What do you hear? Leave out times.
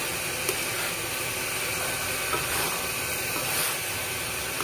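Coconut-milk sauce cooking in a wok: a steady sizzling hiss, with occasional sharp clicks and scrapes of a metal spatula against the wok.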